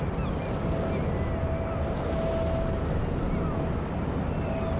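Low, steady rumble of a harbour tug's and a container ship's engines over water, with wind on the microphone. A steady mid-pitched hum fades out a little past halfway and returns near the end.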